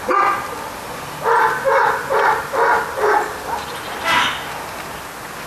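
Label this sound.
dog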